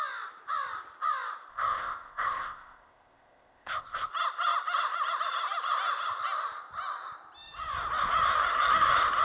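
American crows cawing: five single caws in a row, each dropping in pitch, then a short pause. Many crows then caw over one another, thickening into a dense chorus about seven and a half seconds in.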